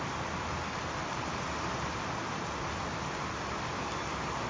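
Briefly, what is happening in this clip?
Heavy truck's diesel engine pulling a side-lifter trailer away.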